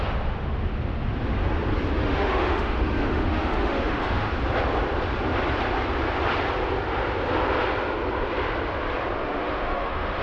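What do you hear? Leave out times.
A Boeing 777-300ER's GE90-115B jet engines during landing.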